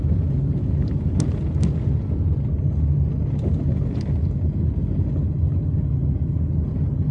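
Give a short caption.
Low, steady road and engine rumble of a moving car, heard from inside the cabin.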